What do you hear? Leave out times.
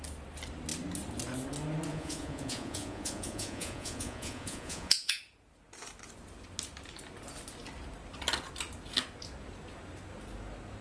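A dog's claws clicking and tapping on a tiled floor as it moves about, with a few louder sharp knocks.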